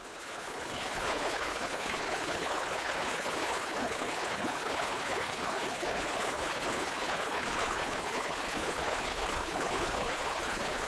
Cerezales del Condado, León, España - Puente del río Porma
El río Porma, desde el puente. Zoom H6, X/Y.